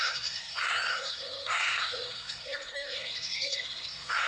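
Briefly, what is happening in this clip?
Outdoor bird chorus: many small birds chirping and trilling.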